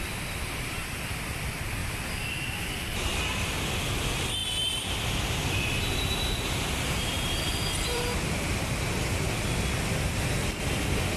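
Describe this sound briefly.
Steady noise of traffic on a rain-soaked road, tyres hissing through water, with thin high-pitched squeals coming and going over it.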